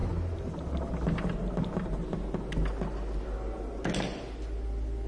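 Small clicks and taps of hands working a brushless motor's plastic cooling fan off its shaft, then one sharp knock about four seconds in as a part is put down on the wooden table. A low steady hum runs underneath.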